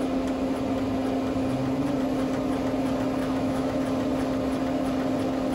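Lathe power-feed stepper motor turning the leadscrew and driving the carriage along the bed: a steady hum with one even tone.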